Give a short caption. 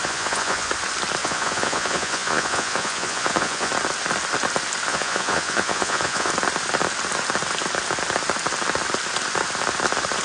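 Heavy rain falling steadily, a dense patter of drops splashing into puddles on muddy ground.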